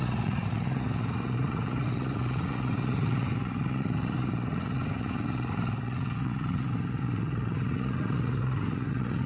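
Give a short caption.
Two-wheel hand tractor's single-cylinder diesel engine running steadily as it pulls a loaded trailer along the road.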